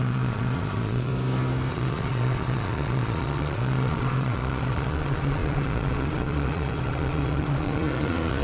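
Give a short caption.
Snowmobile engine heard from the rider's seat.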